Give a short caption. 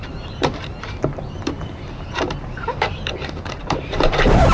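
Sulphur-crested cockatoo's beak pecking and tapping at a plastic seed box and scattered seed, a run of sharp irregular clicks.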